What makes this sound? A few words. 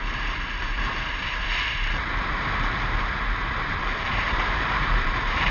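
car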